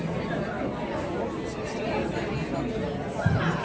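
Indistinct chatter of many diners' voices in a restaurant dining room, with a brief knock about three and a half seconds in.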